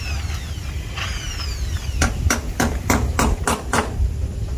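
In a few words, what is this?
hammer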